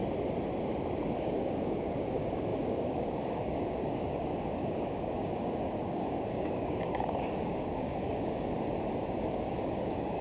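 River water rushing steadily over the rapids of a weir, a continuous low rushing noise.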